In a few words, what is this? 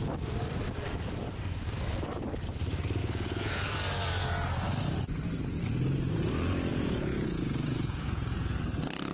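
motorcycle engine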